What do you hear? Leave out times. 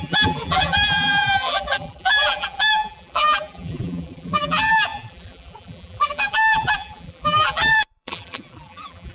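Tundra swans calling.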